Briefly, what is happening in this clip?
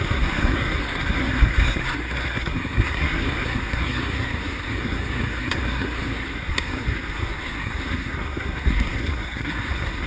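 Dirt bike engine running and revving as the bike is ridden hard over a rough, rocky trail, with rattling and scraping from the bike.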